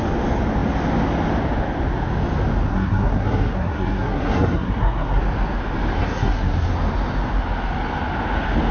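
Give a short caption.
Busy road traffic, a steady stream of motor vehicles passing close by.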